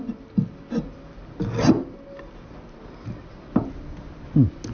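Kitchen knife cutting and scraping through a whole scorpionfish on a cutting board: a string of short, irregular knocks and scrapes, the longest and loudest just before two seconds in.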